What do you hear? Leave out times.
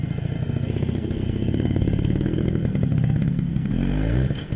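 A trials motorcycle engine revving up and down in short blips as the bike is picked through rocks.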